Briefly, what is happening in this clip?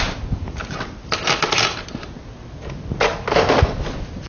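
Small metal parts clinking and clattering on a desk as they are handled and set down, in a few short bursts.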